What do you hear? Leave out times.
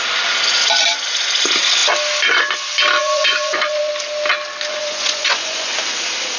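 Chopped tomatoes sizzling in hot coconut oil in a wide metal pan, a steady frying hiss.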